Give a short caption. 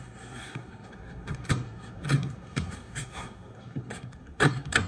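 Wood chisel pushed by hand into timber, chopping out the waste of a stopped housing joint: irregular sharp clicks and taps as the blade cuts and levers out the wood fibres.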